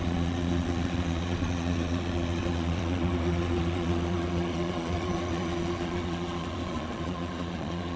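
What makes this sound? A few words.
combine harvester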